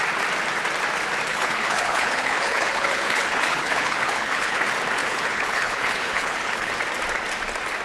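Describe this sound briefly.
Audience applauding steadily.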